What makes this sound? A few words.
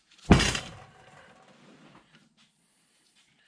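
milling vise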